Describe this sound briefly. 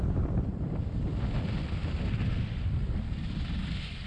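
Wind buffeting the microphone of a camera skiing downhill: a loud, steady low rumble.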